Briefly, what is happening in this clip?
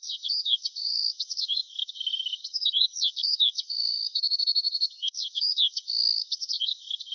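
Small songbirds chirping and twittering: quick high chirps, short trills and rising whistled notes.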